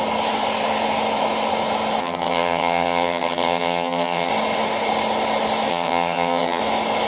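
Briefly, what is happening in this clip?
A steady hum with a constant hiss behind it, unchanging throughout.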